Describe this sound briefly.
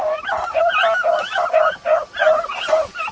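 Beagles baying as they run a rabbit's scent trail: a quick string of short barks with a few longer, wavering howls.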